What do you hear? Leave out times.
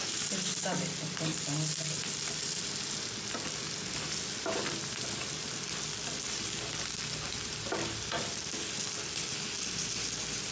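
Pieces of mutton sizzling in oil in a pan, freshly coated with garam masala paste, while a wooden spatula stirs and scrapes them with short knocks against the pan.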